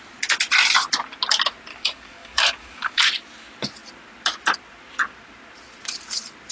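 Parchment paper crinkling and scraping under a clothes iron pushed back and forth across it: a string of irregular dry clicks and rustles starting about half a second in.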